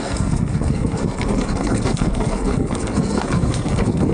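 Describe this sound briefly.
Mountain bike rolling fast down a rocky, gravelly trail: a steady rumble of tyres over stones and wind buffeting the microphone, with frequent rattles and knocks as the bike bounces over rocks.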